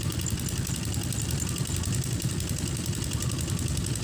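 A small engine running steadily, a low rumble with a rapid, even ticking clatter over it.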